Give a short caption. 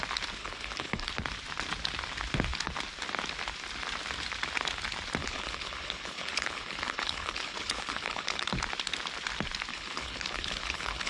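Rain falling on an umbrella: a steady hiss of rainfall with frequent sharp, irregularly spaced drop impacts, some much louder than the rest.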